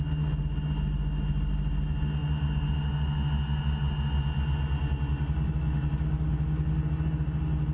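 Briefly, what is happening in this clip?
AeroQuad quadrotor's electric motors and propellers buzzing steadily, heard from the craft itself in flight.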